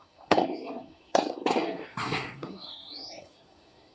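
Padel rackets striking the ball during a rally: four sharp pops in the first two and a half seconds, each with a short ringing tail. A brief high chirp follows a little after three seconds.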